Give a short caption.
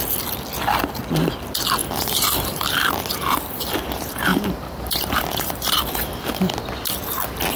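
A person chewing and crunching nugget ice ("hospital ice") right at the microphone.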